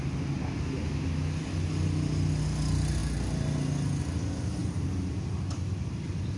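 Steady low hum of a motor vehicle engine running, with no meowing.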